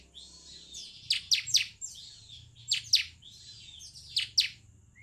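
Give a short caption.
Bar-winged prinia (ciblek) singing.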